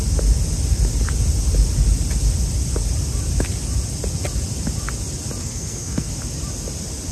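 Outdoor ambience: a steady high-pitched insect chirring over a low rumble, with scattered light ticks and taps.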